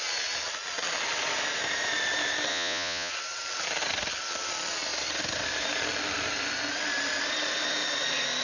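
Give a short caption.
Worx 20V 5-inch battery-powered mini chainsaw running continuously while its chain cuts through a wooden log. The motor's whine sags under load and rises briefly a few times as the cutting pressure eases.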